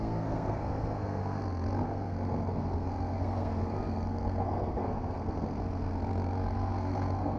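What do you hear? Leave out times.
Yamaha WR supermoto motorcycle's single-cylinder engine running while riding a dirt track, mixed with wind rush and rumble on the microphone.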